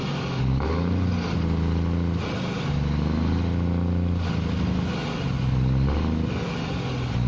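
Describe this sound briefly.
Volvo FH12 460's 12-litre straight-six diesel through a straight-pipe exhaust, run at idle and revved again and again in short blips, the pitch rising and falling with each rev.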